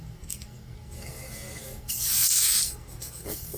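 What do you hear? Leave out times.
Snap-off utility knife blade cutting paper: faint, short scraping strokes.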